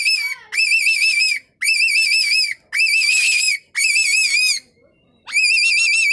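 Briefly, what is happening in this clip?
Rabbit screaming.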